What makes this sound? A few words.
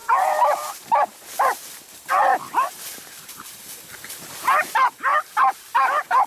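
beagle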